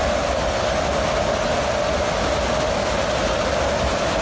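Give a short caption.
Loud, steady rush of wind and engine noise inside the hold of a transport aircraft flying with its rear cargo ramp open, with a steady drone under the rush.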